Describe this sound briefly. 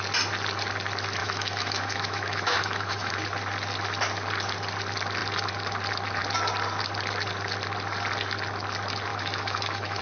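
A large pot of chopped onions, carrots and peppers boiling hard, a steady bubbling hiss with many small pops, as the vegetables cook down.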